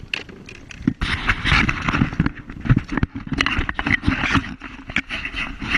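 Irregular splashing, scraping and sharp knocks as a pike is handled in the water beside a kayak and lifted out, starting about half a second in.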